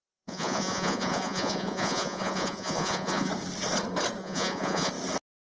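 Excavator grapple crushing and breaking a felled oil palm trunk: a dense run of cracks and crunches of splitting wood over the machine's steady running noise. It starts abruptly under half a second in and cuts off sharply near the end.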